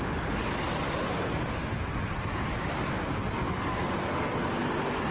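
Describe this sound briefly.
Diesel engines of large intercity coaches pulling up a steep climb as they pass close by, with heavy road noise.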